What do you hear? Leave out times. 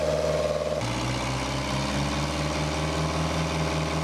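Fiatagri 70-90 tractor's four-cylinder diesel engine running hard under load while pulling a plough deep through the soil.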